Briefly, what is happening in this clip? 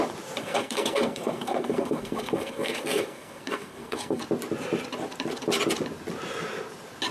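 Metal palette knife scraping, tapping and clicking against a palette as thick oil paint is mixed, in repeated bursts with short pauses.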